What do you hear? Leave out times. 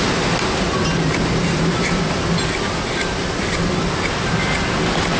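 Steady rushing of wind and rain, with small scattered clicks and short scrapes of a knife blade shaving a wooden spatula blank.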